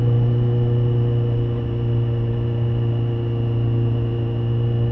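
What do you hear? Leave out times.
Road motorcycle engine running under way, heard from the rider's seat.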